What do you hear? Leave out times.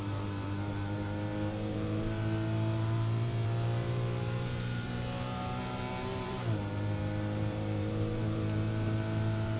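Porsche Cayman 981's naturally aspirated flat-six race engine heard from inside the cockpit. It eases in pitch.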